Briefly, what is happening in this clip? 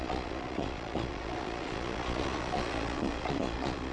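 Diesel locomotive DE701 running slowly past.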